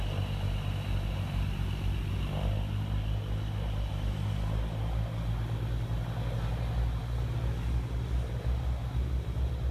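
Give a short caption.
A ferry's engines running with a steady, loud low drone while the boat is under way.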